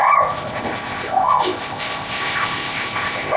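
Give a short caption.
A dog whining in short cries that rise and fall in pitch.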